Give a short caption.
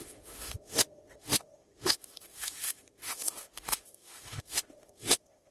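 Hands kneading, pressing and folding glossy slime, giving a fast, irregular run of sharp sticky clicks and pops.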